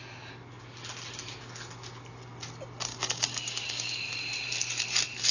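Foil wrapper of a trading card pack crinkling and crackling as it is handled and torn open, the small crackles getting busier over the last few seconds.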